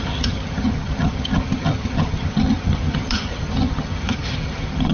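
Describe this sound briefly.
A sharp knife blade taking small cuts around the corner of a leather wallet, its edge run against a small metal anvil as a guide: an irregular run of crisp clicks and short scrapes, a few of them louder.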